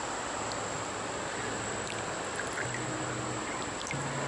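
Shallow creek water running steadily, with an insect buzzing on and off over it.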